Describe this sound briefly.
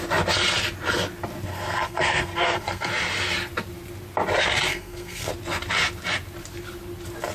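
Kitchen knife sawing through a raw salmon fillet, the blade scraping along a plastic cutting board in a series of short strokes.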